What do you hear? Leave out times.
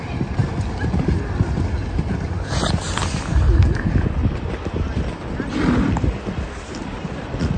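Hoofbeats of horses cantering on a sand arena surface, faint and irregular.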